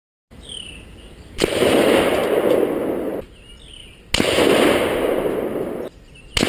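Three rifle shots from a .223 AR-15, about two and a half seconds apart. Each sharp crack is followed by a long echo that hangs on for nearly two seconds.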